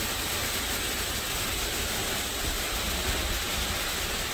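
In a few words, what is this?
waterfall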